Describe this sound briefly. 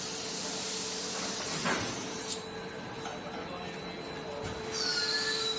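Plastic sheet extrusion line running, with a steady machine hum that carries a constant tone as its rollers wind the clear sheet.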